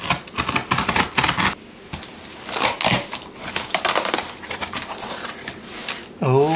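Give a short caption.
Cardboard shipping box being opened by hand: packing tape torn and flaps, paper and packing material rustled and crinkled in irregular bursts.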